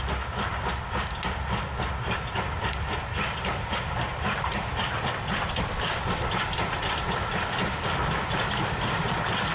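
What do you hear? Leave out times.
Steam locomotive hauling a passenger train as it approaches and passes, its rapid exhaust beats and the hiss of steam growing steadily louder.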